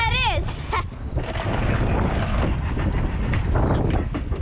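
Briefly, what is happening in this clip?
Wind buffeting the microphone on an open boat deck, gusting over a low rumble.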